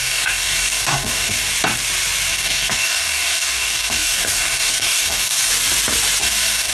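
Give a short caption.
Ground meat, onions and mushrooms sizzling in a frying pan while being stirred with a wooden spatula.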